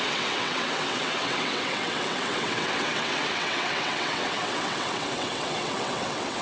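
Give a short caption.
Hr1 'Ukko-Pekka' steam locomotive no. 1009 and its train of vintage carriages rolling slowly past as it arrives at a station, wheels clacking over rail joints.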